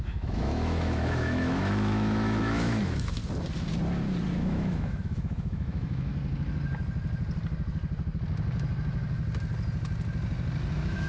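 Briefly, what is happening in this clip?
Quad ATV engine running close-up from an onboard camera, revved in repeated surges that rise and fall in pitch.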